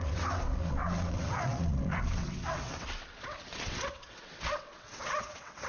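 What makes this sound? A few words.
dog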